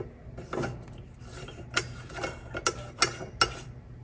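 Kinetic Reactor faucet attachment's metal casing being screwed by hand onto a stainless steel faucet spout: a series of small, quiet clicks and ticks at irregular spacing, sharper and closer together in the second half.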